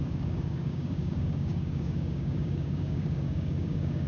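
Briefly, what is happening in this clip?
Inside a KiHa 40 series diesel railcar under way: the diesel engine's steady drone under power, mixed with running noise.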